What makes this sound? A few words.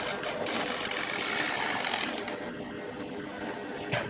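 log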